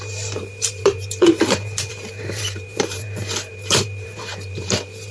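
Clicks, knocks and rustling from handling a plastic personal-blender cup: dry, crumbly ingredients are tipped in and the blade base is fitted and twisted on. A steady low hum runs underneath.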